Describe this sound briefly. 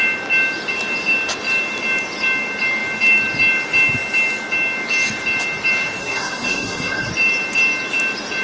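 Electric commuter train approaching along the line, with gusty noise and steady high-pitched ringing tones that hold throughout with brief breaks.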